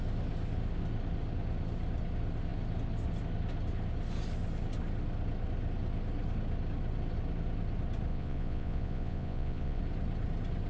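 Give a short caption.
Interior sound of a Volvo 8900LE city bus under way: the diesel engine drones steadily under road and tyre noise.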